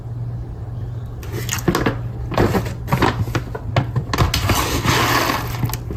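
Dried roasted grain-tea pieces tipped from a wooden scoop into an empty stainless steel pot, clicking and pattering on the metal in a few short spills, with some soft rustling.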